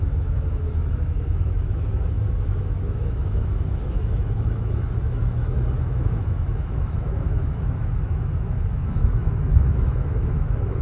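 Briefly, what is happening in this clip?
Steady low jet rumble with a faint engine whine from an Airbus A330 MRTT twin-engine tanker descending on approach to land.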